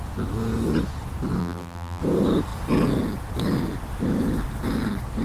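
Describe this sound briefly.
Doodle puppies, almost five weeks old, play-growling as they wrestle: a run of short, rough growls.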